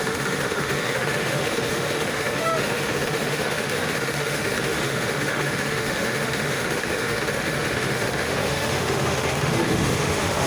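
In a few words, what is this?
engine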